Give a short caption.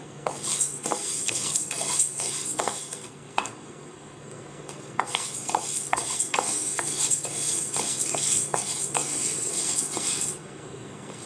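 Dry horse gram seeds rattling and scraping in a nonstick kadai as a wooden spatula stirs them during dry roasting, in spells of quick clicking with short pauses.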